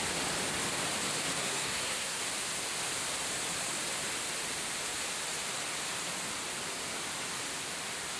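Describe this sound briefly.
Sea waves breaking and washing over rocks just below the cave mouth, a steady rushing noise.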